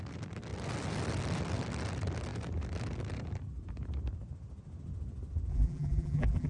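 Wind buffeting the microphone aboard a helicopter in flight, over a low rumble from the helicopter. The rushing wind noise is loudest in the first half and drops away about three and a half seconds in, while the low rumble grows heavier near the end.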